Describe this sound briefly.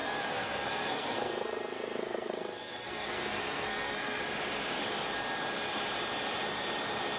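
Helicopter in fast, low flight heard from inside the cabin: a steady engine and rotor din with a high, even whine.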